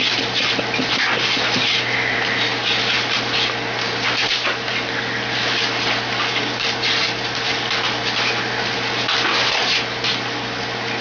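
White cockatoo's beak and feet tapping and scraping irregularly on a wooden tabletop as it pecks at the surface, with clusters of sharp clicks about a second in, midway, and near the end, over a steady low hum.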